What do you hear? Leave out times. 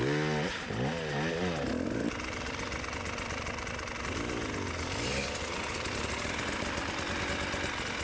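Two-stroke KTM 300 TPI enduro bike engine, revved up and down over and over in short blips.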